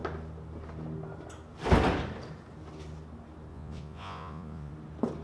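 A heavy cardboard box set down with a thud on top of a metal cart about one and a half seconds in, with a few lighter knocks before and after, over a steady low hum.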